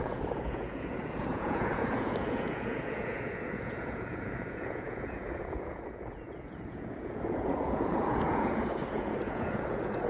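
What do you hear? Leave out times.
Wind buffeting the microphone, with the hiss of passing road traffic swelling and fading several times.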